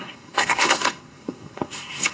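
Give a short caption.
Hands handling a thin sheet of sculpting clay, lifting it off the table: a few scattered soft rustles and small clicks.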